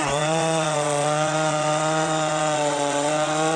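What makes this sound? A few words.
chainsaw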